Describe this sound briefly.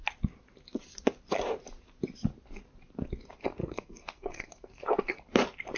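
Close-miked chewing, biting and wet mouth sounds of someone eating ice cream cake.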